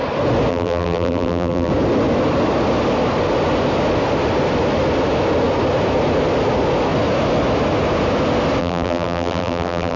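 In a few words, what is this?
rocket engine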